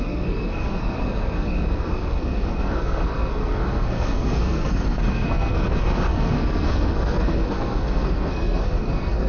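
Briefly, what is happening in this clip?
Loaded covered hopper cars of a freight grain train rolling past with a steady low rumble and scattered wheel clicks.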